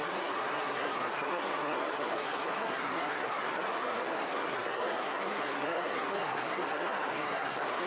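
Loud, steady static hiss, even and unchanging throughout, with no beat or voice over it.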